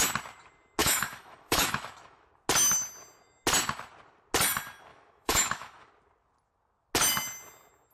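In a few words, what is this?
rifle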